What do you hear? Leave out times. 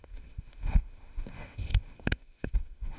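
Kayak paddle strokes splashing and sloshing water right next to the microphone, with frequent irregular knocks and a heavy low rumble throughout.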